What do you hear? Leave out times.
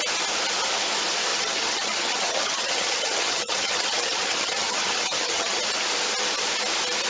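A steady, even hiss with a faint steady hum underneath and a few faint clicks here and there.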